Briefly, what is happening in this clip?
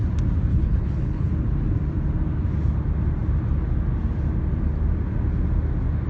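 Road and engine noise inside a moving car's cabin: a steady low rumble while driving.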